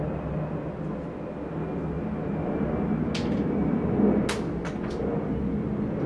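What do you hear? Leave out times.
Steady low mechanical rumble with a faint hum. A scattering of sharp clicks comes through it.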